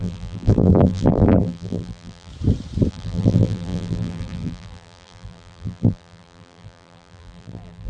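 Wind buffeting the microphone in irregular gusts, loudest about half a second in, with a faint rustle of leaves. A single short thump comes late on.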